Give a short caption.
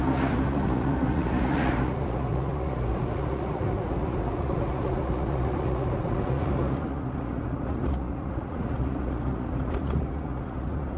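Road and tyre noise inside a moving vehicle at highway speed, a continuous rumble with steady hums whose pitch changes a few times as the road surface changes.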